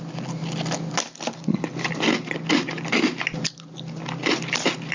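Oreo sandwich cookie being bitten and chewed close to the microphone: a run of short crisp crunches, several a second at times.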